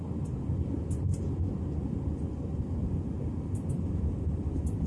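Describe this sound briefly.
Steady, low rumble of an Airbus A320-family jet airliner's engines and airflow heard inside the passenger cabin during the climb-out after take-off.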